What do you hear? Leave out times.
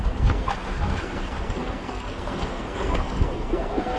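Sea waves washing and wind on the microphone at the water's edge: a steady, even rushing with a few faint knocks.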